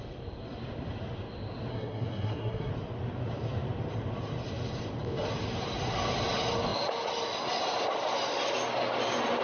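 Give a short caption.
Seibu 4000 series electric train passing through a station without stopping: its running noise builds as it approaches.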